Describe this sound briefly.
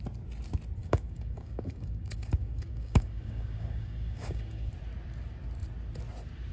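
Bagged and boarded comic books being flipped through in a cardboard box: plastic sleeves crinkling and scraping, with a run of sharp clicks as the books slap against each other, over a steady low hum.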